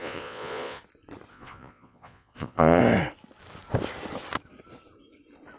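Close-up eating sounds of mutton curry and rice eaten by hand: wet smacking, slurping and chewing. A brief, loud, falling vocal sound comes about two and a half seconds in.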